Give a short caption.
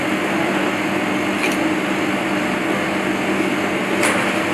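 Steady drone of commercial kitchen ventilation, with a low hum under a rush of air. A few light knife taps on a plastic cutting board.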